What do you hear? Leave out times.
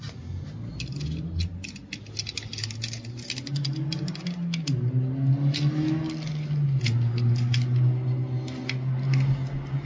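Small clicks and taps of a precision screwdriver and hands working a diecast model car apart.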